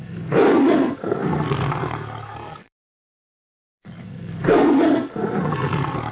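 Tiger roaring: one roar of about three seconds, repeated after a second's silence as the same recording played again, each loudest about half a second in.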